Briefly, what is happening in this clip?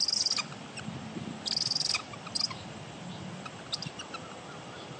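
Raptor nestlings calling.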